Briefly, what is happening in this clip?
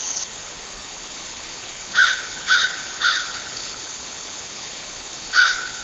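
Crow cawing: three caws in quick succession.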